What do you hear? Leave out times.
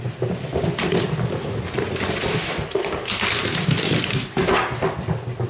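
A Bengal cat and a Corgi scampering around a room, with a steady run of quick pattering and clicking from paws and claws on hardwood floor and rugs, and scuffing as the rugs are shoved across the floor.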